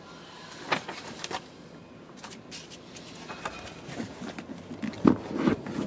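Objects being handled: scattered light clicks and rustling, then a couple of louder knocks about five seconds in.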